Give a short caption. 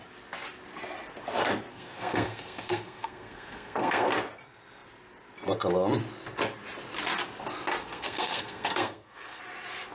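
Metal baking trays clattering and knocking as a hot tray of börek, covered by a larger tray, is turned upside down and set down. The knocks come irregularly.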